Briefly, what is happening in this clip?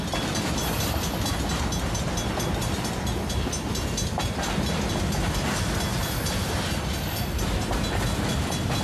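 CN freight train cars rolling through a level crossing: a steady rumble and clatter of steel wheels on the rails, with the crossing signal's bell ringing repeatedly over it.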